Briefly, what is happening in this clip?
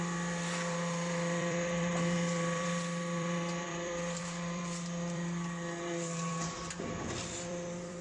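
Swarf briquetting press and its chip conveyor running with a steady, many-pitched machine hum. A few brief scrapes and clatters of metal chips being shovelled onto the conveyor sound over it.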